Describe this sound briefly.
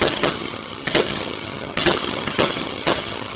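Aerial fireworks going off in quick succession.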